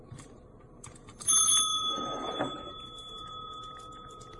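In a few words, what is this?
service bell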